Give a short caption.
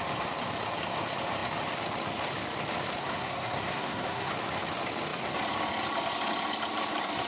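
Plastic granulator grinding scrap plastic into flakes.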